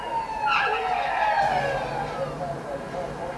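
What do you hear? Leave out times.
Movie soundtrack.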